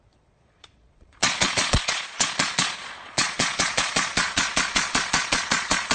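A gun fired in rapid succession, a string of some two dozen shots at about five a second, starting about a second in and cutting off suddenly near the end.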